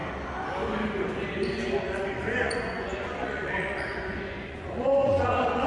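Many boys' voices chattering and calling in a large, echoing gymnasium, with short squeaks of sneakers on the hardwood floor. About five seconds in, one voice rises to a loud shout of "Oh, let's go!"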